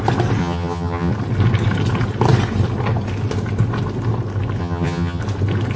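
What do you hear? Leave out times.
A saucepan of vegetable stew bubbling steadily at a boil, with a few short clicks of a metal spoon against the stainless steel pan as it is stirred.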